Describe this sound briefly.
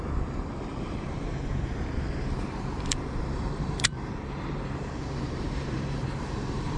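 Boat engine running steadily at low speed, a low hum under a wash of wind noise.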